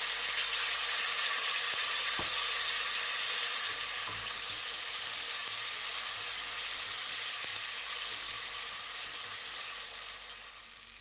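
Blended tomato sauce sizzling steadily in hot oil with fried whole spices in a steel pot; the sizzle eases a little near the end.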